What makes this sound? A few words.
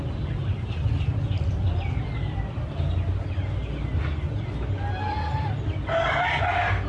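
rooster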